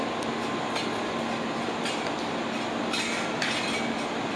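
Steady noise of a railway station platform with an electric train standing at it, its running hum under the din. There are a few light clinks, and a short burst of hiss about three seconds in.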